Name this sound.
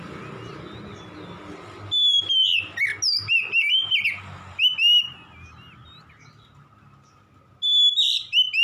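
magpie-robin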